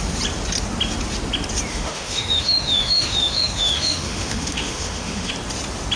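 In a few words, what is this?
bird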